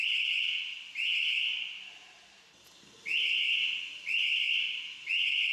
Sound effects > Other mechanisms, engines, machines
Alarm indoors 01
I recorded the smoke alarm inside my high school. High ceiling.
alarm, emergency, siren, smoke-detector, warning